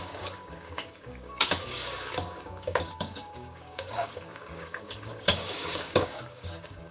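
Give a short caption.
Steel ladle stirring mutton and potatoes in a metal pot, scraping and clinking irregularly against the pot, over the sizzle of the masala cooking.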